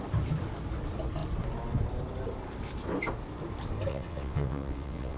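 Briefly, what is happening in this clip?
Outboard motors running at low trolling speed with a steady low rumble, mixed with wind on the microphone, and a few scattered small clicks and knocks.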